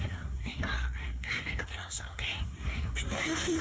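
Soft whispering: a faint, breathy voice without voiced pitch, coming in short stretches.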